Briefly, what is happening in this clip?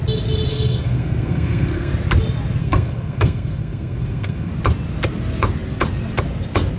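Cleaver chopping meat.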